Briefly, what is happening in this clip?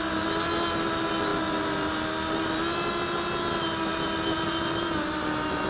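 FPV quadcopter's electric motors and propellers whining steadily, the pitch rising and falling with the throttle.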